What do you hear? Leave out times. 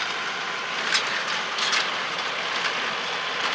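Renault 8014 tractor engine running with a working New Holland 285 small square baler behind it, a steady mechanical clatter.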